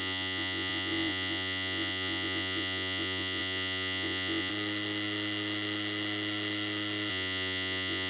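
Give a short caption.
Smart Dentin Grinder regrinding extracted teeth.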